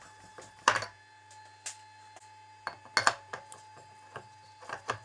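Scattered light clicks and taps as the abrasive disc of a lapping machine is handled by hand, over a faint steady hum.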